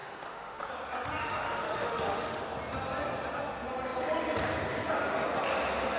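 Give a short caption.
Basketball bouncing on a wooden gym floor among players' and spectators' voices.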